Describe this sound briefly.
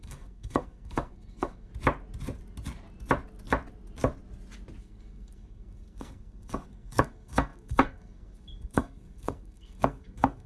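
Chef's knife chopping red onion on a wooden cutting board, the blade knocking sharply on the wood.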